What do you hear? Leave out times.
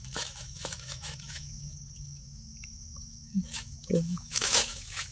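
Dry leaf litter crackling and a knife scraping as it digs mushrooms out of the forest floor: quiet, scattered small crunches and clicks.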